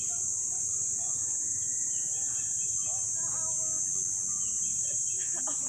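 Insect chorus: a steady, high-pitched buzzing that holds unbroken throughout, with faint distant voices here and there.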